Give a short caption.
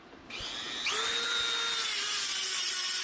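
A few light handling clicks and a single knock.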